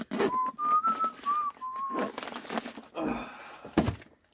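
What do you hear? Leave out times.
A man whistling a wandering tune in three stretches.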